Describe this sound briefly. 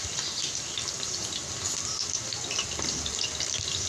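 Battered soybean lollipops deep-frying in hot oil, a steady crackling sizzle with scattered small pops.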